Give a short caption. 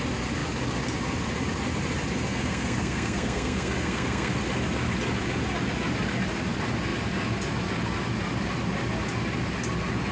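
Diesel engine of a CC 201 diesel-electric locomotive running with a steady low rumble as the train pulls slowly in alongside the platform, with a few faint ticks from the moving train.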